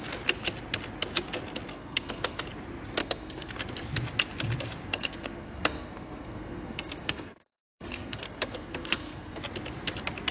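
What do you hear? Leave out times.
Typing on a computer keyboard: rapid, irregular keystrokes that go on throughout.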